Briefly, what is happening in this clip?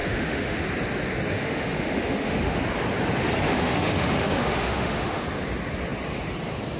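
Surf washing onto a sandy beach.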